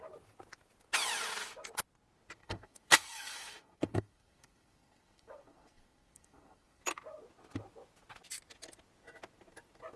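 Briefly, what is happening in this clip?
Metal hand tools and engine parts clinking, clicking and clattering as they are handled.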